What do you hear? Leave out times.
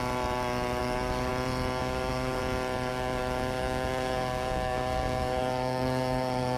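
Two-stroke chainsaw running at full throttle under load, its chain ripping lengthwise along a log in a freehand milling cut.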